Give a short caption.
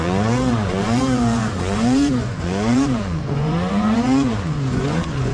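Arctic Cat mountain snowmobile's two-stroke engine revving up and down as it is ridden through deep powder.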